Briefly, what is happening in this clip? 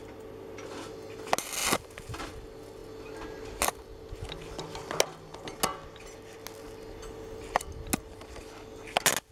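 Stick (arc) welding with a coated electrode.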